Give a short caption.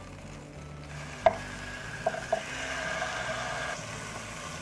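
Marinated sea bream sizzling in hot oil on a non-stick grill pan.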